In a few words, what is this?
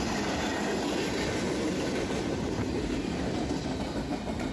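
freight train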